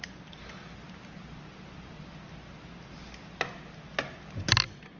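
A screwdriver clicking and tapping against a washing machine's circuit board: a few faint ticks, then four sharp knocks in quick succession about three and a half seconds in, the last the loudest. A steady low hum runs underneath.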